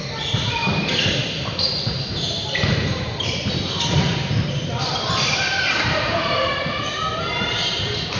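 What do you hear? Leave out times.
Basketball bouncing on a hardwood gym floor during play, with indistinct voices echoing in a large hall.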